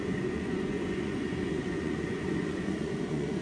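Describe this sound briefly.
Steady low rush of a high-output gas wok burner under a wok of stir-frying tomatoes, with a metal ladle scraping and clinking against the wok now and then.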